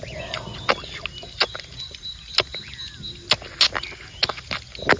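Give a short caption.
A string of sharp, irregular wet clicks and slaps as an Asian swamp eel is hooked and hauled thrashing out of a muddy, water-filled hole, with a faint steady high whine underneath.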